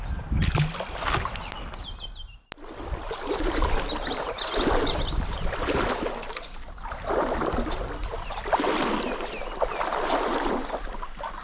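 Stream water sloshing and splashing in uneven surges.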